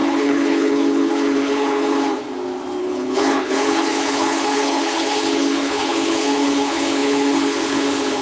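Union Pacific Big Boy No. 4014's steam whistle blowing one long, loud chord of several notes over a hiss of steam. It falters briefly partway through and cuts off near the end.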